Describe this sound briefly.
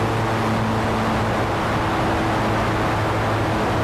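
A large radio-controlled Spitfire's 60cc gasoline engine and propeller running in flight, heard from a camera on the tail, with steady wind rush.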